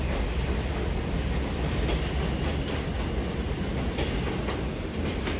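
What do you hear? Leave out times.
New York City subway R160 trains running on the rails: a steady, loud rumble with wheel clatter as a train passes through a station and another pulls into an elevated platform. The sound changes abruptly a few times.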